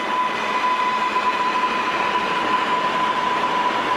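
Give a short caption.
R188 subway train of the 7 line pulling out of the station.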